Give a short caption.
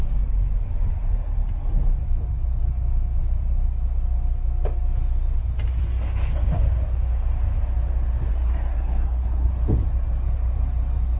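Double-decker bus heard from on board while under way.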